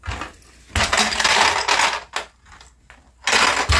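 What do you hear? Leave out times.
Plastic shape-sorter activity cube being tipped and shaken, with the loose plastic shape blocks inside clattering. It comes in three bursts of rapid rattling.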